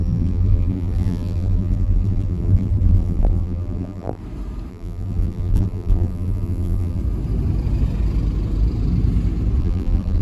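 Steady low rumble of a car's engine and tyres on the road, heard from inside the cabin while driving, easing off briefly about halfway through.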